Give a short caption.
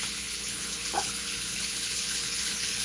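Bacon strips sizzling steadily in a nonstick frying pan, with a steady low hum underneath.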